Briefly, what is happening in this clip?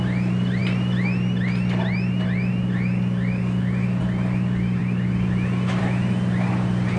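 A repeating crane warning alarm.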